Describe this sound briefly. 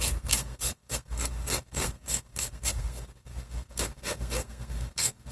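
Needle file scraping back and forth across the cut end of a wire S clasp to smooth it.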